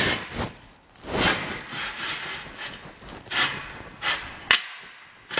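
Steel extension arm of a drywall panel lift being slid in and out of the lift's cross-beam: several strokes of metal rubbing on metal, then a sharp click near the end.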